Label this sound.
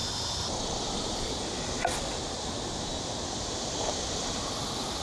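insects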